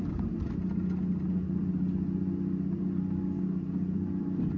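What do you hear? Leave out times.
Hyundai 330 hydraulic excavator's diesel engine running steadily under working load, a low steady drone, while the machine swings and digs its bucket into a soil pile.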